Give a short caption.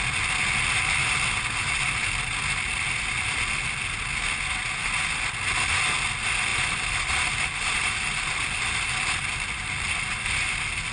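BMW R1200RT boxer-twin motorcycle cruising at a steady speed, heard through a bike-mounted camera as a steady rush of wind and road noise over the engine.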